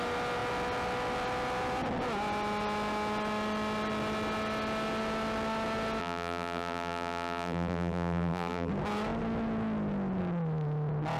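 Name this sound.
car engine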